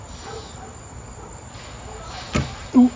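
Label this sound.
cart parts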